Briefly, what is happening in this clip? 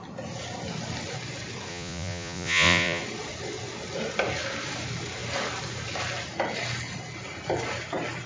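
A wooden spoon stirring thick risotto in a metal pan, with repeated short scrapes and knocks against the pan over a steady simmering sizzle.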